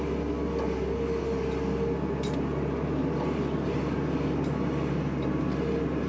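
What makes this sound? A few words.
wheel loader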